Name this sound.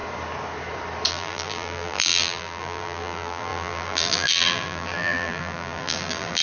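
lighter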